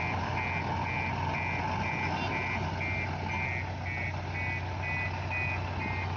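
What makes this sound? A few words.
reversing alarm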